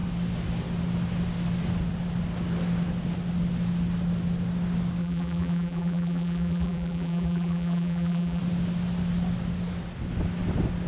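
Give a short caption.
Pontoon boat under way at speed: the outboard motor drones steadily under heavy wind buffeting on the microphone and water rushing and splashing along the pontoon hull.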